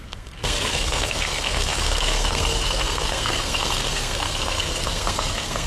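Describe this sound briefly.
Sliced vegetables sizzling and crackling in hot oil in a wide pan over a wood campfire.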